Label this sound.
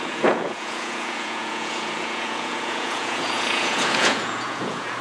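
crossing bell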